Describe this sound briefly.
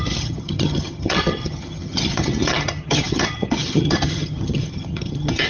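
A steel plate clinking against the rim of a metal pot as boiled amla (Indian gooseberry) segments are slid off it into the pot: a string of irregular metallic clinks, some with a short ring.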